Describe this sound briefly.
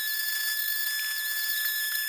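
Angle grinder working rusty steel suspension parts, run in bursts: a steady high whine when it spins free, with a wavering tone while it is pressed into the metal.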